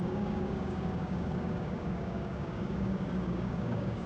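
Isuzu Erga city bus's diesel engine and torque-converter automatic drivetrain running as the bus drives along, heard inside the cabin: a steady low hum with a faint higher tone above it.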